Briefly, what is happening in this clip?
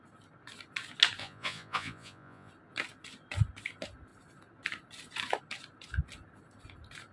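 Tarot cards being handled and shuffled by hand.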